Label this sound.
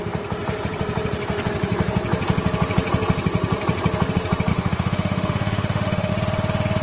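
toy vehicle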